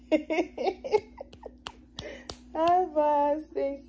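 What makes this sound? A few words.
hand claps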